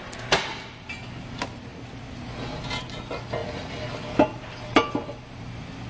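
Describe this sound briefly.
Sharp, irregular metal clanks and knocks as a heavy ductile iron pump case, hanging from a hoist hook, is handled and fitted onto the stuffing box, over a steady background hum.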